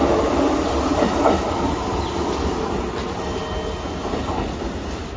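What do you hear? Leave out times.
Kintetsu electric commuter train running along the station platform, its wheels rumbling on the rails.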